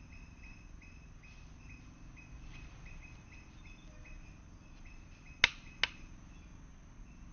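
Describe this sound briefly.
A wooden stake being knocked into the ground with sharp, quick blows, in runs of about a dozen strikes each.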